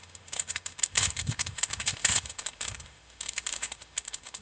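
Paper food wrapper crinkling and rustling as it is handled, in irregular short crackles with a few soft low thumps in the first half.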